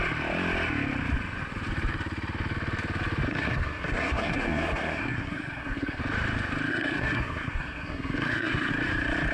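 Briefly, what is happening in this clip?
Small Honda dirt bike engine running under way, revving up and falling back again and again as the throttle opens and closes, with rattles and knocks from the bike bouncing over rough trail.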